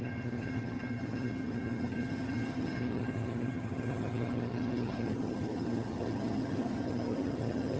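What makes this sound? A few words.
level crossing bell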